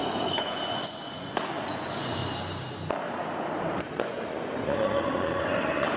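Ball being struck and bouncing on a hard court floor, about four sharp impacts roughly a second apart, over the general noise of players and voices in a large indoor sports hall.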